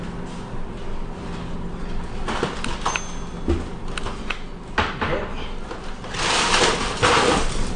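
Cereal box being handled and shaken out over a bowl: papery rustling and small clicks and knocks, with a louder rush of noise about six and a half seconds in lasting about a second.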